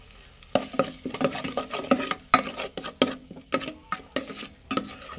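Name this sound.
stir-frying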